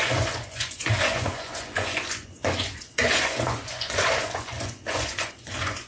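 Bare hands squeezing and rubbing softened margarine, oil and powdered sugar together in a plastic bowl: a soft, wet squelching in repeated strokes, the fat and sugar being creamed into a paste.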